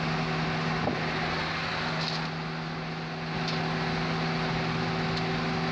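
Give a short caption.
Engine and road noise heard from inside a moving vehicle on a highway: a steady low engine hum under a wash of tyre and wind noise.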